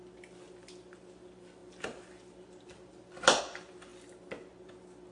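A knife working through a whole rotisserie chicken on a plate: a few soft clicks and scrapes, with one louder sharp sound about three seconds in.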